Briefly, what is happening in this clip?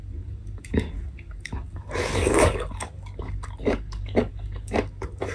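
Close-up chewing of a mouthful of spicy Liuzhou snail rice noodles (luosifen).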